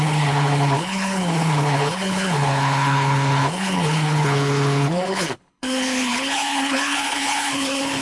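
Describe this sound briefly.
Cordless oscillating multi-tool (Ryobi 18V) plunge-cutting into rotted wooden door trim and jamb, its pitch dropping each time the blade bites and recovering as it eases off.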